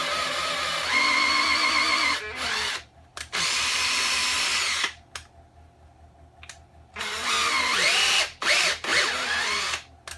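Cordless Makita drill/driver running a 5 mm tap into a hole in the mill's column. The motor whines in spells as the trigger is squeezed and let go, with a pause of about two seconds in the middle, and the pitch rises and falls near the end as the speed changes.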